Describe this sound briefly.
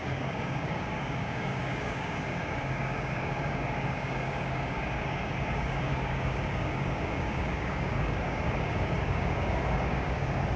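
Metro train running, heard from inside the passenger car: a steady rumble of wheels on rail with a low hum, growing gradually louder.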